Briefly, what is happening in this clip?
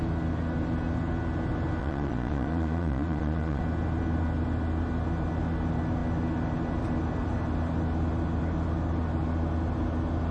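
Boeing 737-800 cabin noise: steady CFM56 jet engine and airflow noise with several low droning tones during the climb.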